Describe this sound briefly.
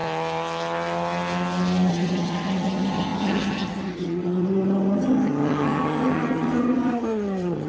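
Alfa Romeo and Fiat saloon race car engines accelerating hard down the straight.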